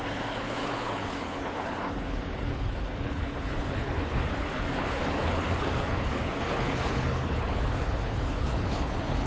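Car sitting at a traffic light with a steady hum, then pulling away about two seconds in; a deep engine and road rumble builds and carries on as it drives, with passing traffic.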